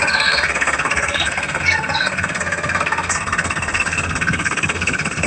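Tractor diesel engine running steadily at idle, with an even pulsing clatter.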